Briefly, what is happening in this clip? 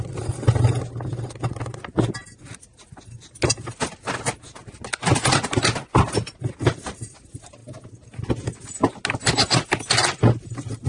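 Irregular clinks, knocks and rattles of metal parts and hand tools being handled, with a few short stretches of clatter, while pillow-block bearings and a pulley are fitted to a motor-driven shaft.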